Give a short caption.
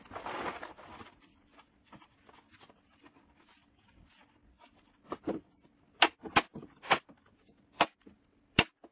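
Manual staple gun snapping staples through plastic tarp into wood, in quick groups of single sharp shots.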